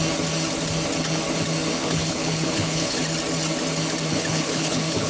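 Homemade box shredder's power-tool motor running steadily with its spinning blade grinding and battering a toy apple: a constant hum under a hiss of shredding, with a few irregular knocks.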